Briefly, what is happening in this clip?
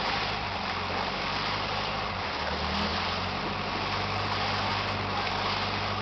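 Tourist boat's engine running loudly and steadily under a dense wash of noise.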